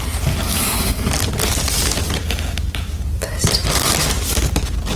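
Crinkling and rustling of plastic air-cushion packaging and paper, with short sharp ticks and scratches, as items are handled in an open cardboard box.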